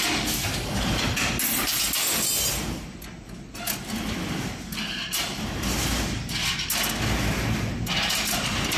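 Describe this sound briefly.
FHG-16B CNC stirrup bending machine working, with a steady hum under a dense clatter of knocks and scraping as the rebar is fed and bent.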